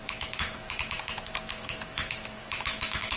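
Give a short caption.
Typing on a custom mechanical keyboard fitted with lubed Durock POM linear switches on a POM plate: a quick stream of key strokes in runs, with a couple of short lulls.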